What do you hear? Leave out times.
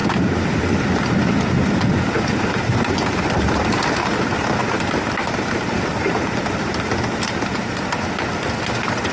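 Heavy rain falling steadily, with many sharp ticks of close drops striking.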